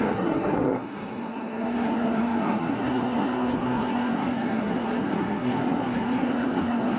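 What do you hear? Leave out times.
Kawasaki Brute Force 750 ATV's V-twin engine running steadily while riding a snowy trail, with small changes in pitch as the throttle varies.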